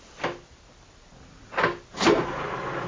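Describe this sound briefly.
Metal lathe being started up: a few sharp metallic clicks and clunks.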